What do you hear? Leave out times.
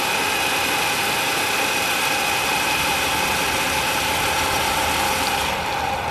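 3D-printed Pelton turbine spinning free under two water jets, water spraying in its housing with a steady whine from the wheel and its 12-volt motor generator, running with no electrical load.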